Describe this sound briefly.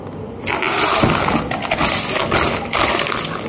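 Clear plastic parcel packaging crinkling and crackling as hands handle and open it, in uneven bursts with short lulls.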